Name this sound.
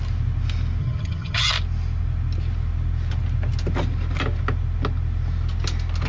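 hand tools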